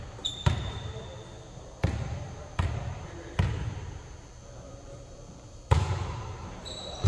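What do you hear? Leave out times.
A volleyball being played in a rally: about ten sharp smacks at irregular intervals as the ball is hit and strikes the hardwood floor, each echoing in a large hall.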